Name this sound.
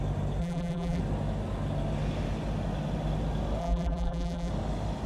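truck horn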